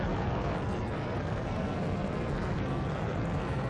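Space Shuttle Endeavour's solid rocket boosters and main engines burning during liftoff: a steady, deep rumbling noise with no breaks.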